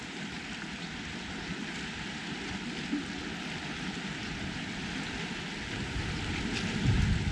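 Wind rushing over the microphone as a steady hiss, with a louder low buffeting rumble about seven seconds in.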